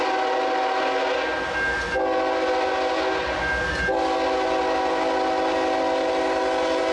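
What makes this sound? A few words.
train horn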